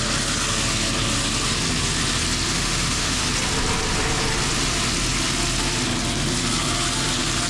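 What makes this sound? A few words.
frying chicken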